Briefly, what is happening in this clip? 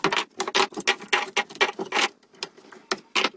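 A string of sharp clicks and knocks.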